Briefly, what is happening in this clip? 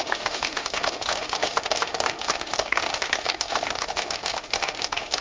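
A group of people clapping their hands, a dense, even run of claps that keeps up without a break.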